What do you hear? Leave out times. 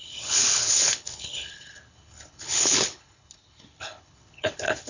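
Pineapple's rough skin rubbed and scraped against stretched nylon pantyhose.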